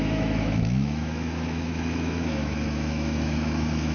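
John Deere 322's Yanmar three-cylinder 18 hp gasoline engine running under way; about a second in it speeds up with a rise in pitch, then holds steady at the higher speed.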